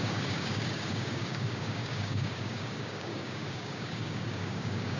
Sitra, Bahrain - Palm Leaves in the Wind - Sitra Port, Bahrain
Recording of a Palm tree in the wind at the fisherman's port, Sitra Kingdom of Bahrain.